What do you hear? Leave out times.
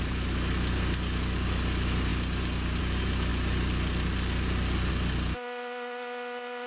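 Stick arc welding on steel: a steady electric buzz from the welding arc.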